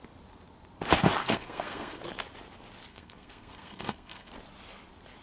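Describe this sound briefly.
Boots crunching in snow.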